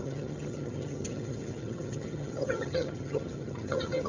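A few short, high, wavering whines in the second half, over a steady background noise.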